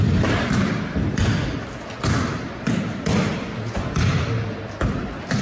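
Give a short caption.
A futsal ball being kicked and volleyed on an indoor pitch.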